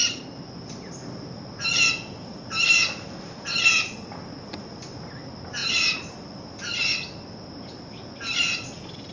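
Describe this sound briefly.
Blue jay calling.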